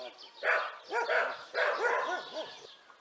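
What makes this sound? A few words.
dog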